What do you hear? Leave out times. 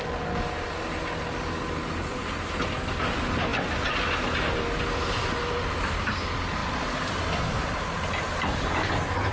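Heavy diesel earthmoving machinery working: a Cat tracked excavator's engine and hydraulics running beside a New Holland tractor, with a steady whine. Spells of rattling come as earth and stone are tipped into the tractor's trailer.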